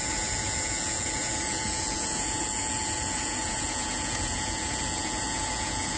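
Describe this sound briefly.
TIG welding arc on stainless steel pipe, running steadily, with the notched ceramic cup rocked against the pipe as it is walked along the joint.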